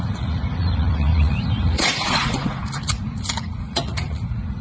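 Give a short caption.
Rifle shots at cattle.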